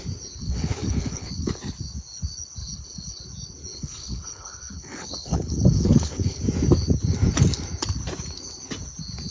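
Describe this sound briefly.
A steady, high insect chirring runs throughout. Over it come scuffs, clicks and knocks of footsteps and hands on rough stone as someone climbs over rubble, with a few louder low, muffled bursts.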